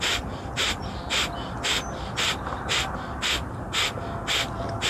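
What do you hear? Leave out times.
Kapalbhati fire breath through the left nostril, the right one held shut.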